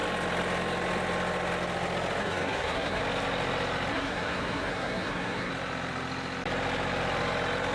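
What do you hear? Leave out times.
John Deere compact tractor's diesel engine running steadily while it carries saw logs on its front loader forks.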